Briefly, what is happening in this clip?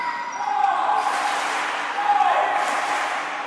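Basketballs bouncing on a hardwood gym floor, with many kids' voices echoing through the hall.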